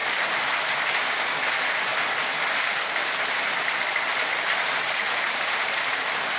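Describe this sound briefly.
Hailstones falling thickly onto concrete paving and gravelly ground: a dense, steady rush of countless small impacts.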